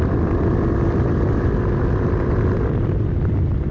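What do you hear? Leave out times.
Bored-up 250cc Honda single-cylinder motorcycle engine under way, its pitch climbing through each gear and dropping back at every upshift.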